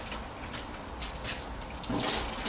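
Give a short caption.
Old engine oil draining from the open sump drain plug of a 2008 Honda Civic 1.8 in a thin stream, splashing steadily into an oil drain pan.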